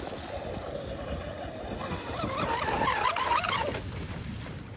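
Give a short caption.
Traxxas M41 catamaran RC boat's brushless electric motor whining as it speeds over the water.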